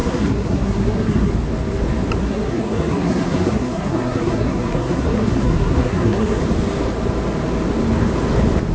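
Boat engine running steadily underway, a constant low rumble, with wind buffeting the microphone.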